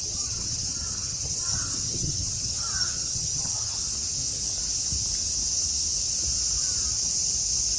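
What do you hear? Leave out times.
Cicadas shrilling steadily in a dense, unbroken high-pitched chorus.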